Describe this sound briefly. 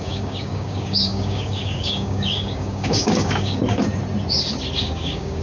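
Outdoor ambience: a steady low machine hum with faint bird chirps. Several sharp knocks and thumps cut through it.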